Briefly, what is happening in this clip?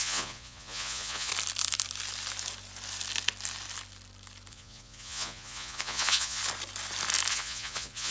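Bubble wrap and brown plastic packing tape being pulled and crumpled by hand, in irregular crinkling rushes with sharp crackles.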